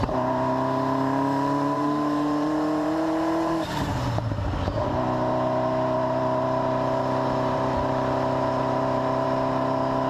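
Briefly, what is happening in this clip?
Ferrari F40's twin-turbo V8 through a Tubi Style exhaust, pulling up through the gears with rising pitch and brief breaks at each upshift, holding steady revs for a spell.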